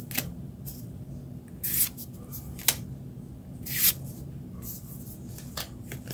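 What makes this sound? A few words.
trading cards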